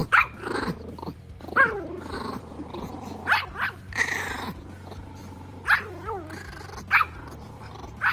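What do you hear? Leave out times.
Two Pomeranians squabbling: growling and snarling, broken by a string of short, sharp yaps.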